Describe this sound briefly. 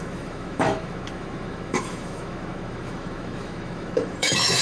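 Wooden spoon knocking and scraping against a stainless steel mixing bowl as thick cake-like bun batter is stirred by hand. There are a few scattered knocks.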